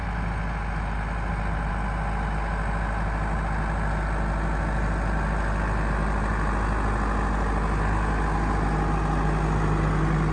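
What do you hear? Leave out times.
New Holland Ford 7740 tractor's diesel engine running steadily under load while pulling a four-furrow plough.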